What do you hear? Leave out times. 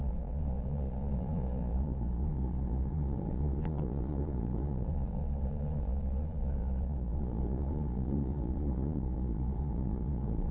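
Steady wind and road noise buffeting a bicycle-mounted camera while riding.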